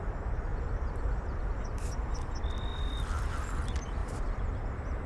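Steady low rumbling noise with a few faint clicks and one brief high tone about three seconds in.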